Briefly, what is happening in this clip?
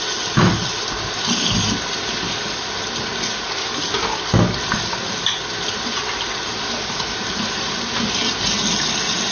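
Tap water running steadily into a stainless steel kitchen sink during washing-up by hand, with a few short knocks of items against the sink.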